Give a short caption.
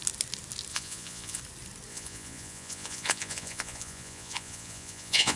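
An egg frying in bacon grease in a pan.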